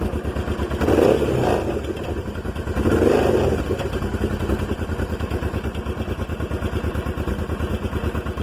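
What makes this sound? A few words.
motorcycle engine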